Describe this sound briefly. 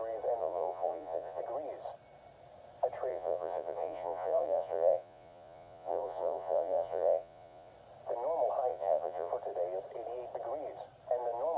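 Computer-voiced NOAA Weather Radio broadcast speech from a Midland weather radio's small speaker, read in short phrases with brief pauses between them, thin and narrow in tone.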